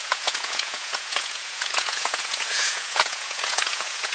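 Rain falling on a tent, heard from inside: a steady hiss of drops with many small, irregular taps on the fabric.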